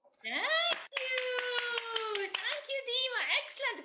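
A high voice holding one long drawn-out call that slides slightly down, with rapid hand clapping running through it, followed by shorter high vocal sounds.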